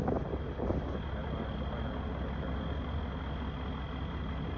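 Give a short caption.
Heavy diesel dump truck engines running in a quarry.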